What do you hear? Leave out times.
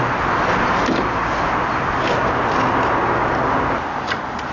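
Sharp plastic clicks and knocks as a car's front bumper and wing are pulled off their clips.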